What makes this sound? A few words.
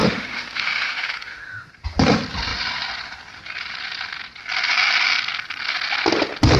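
fireworks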